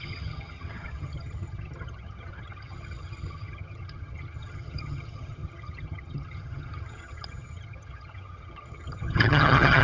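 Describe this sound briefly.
Scuba regulator exhaling underwater.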